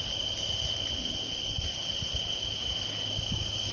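Steady, high-pitched trill of crickets, with a single sharp click near the end.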